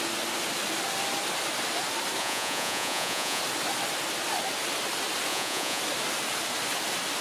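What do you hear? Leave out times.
Steady, unbroken rush of running water, as from a waterfall or stream feeding the enclosure's pool.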